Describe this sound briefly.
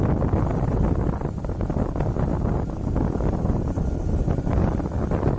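Wind buffeting the microphone on a moving motorcycle, a steady low rumble with the motorbike running underneath.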